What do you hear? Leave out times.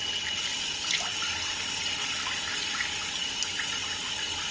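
Running water.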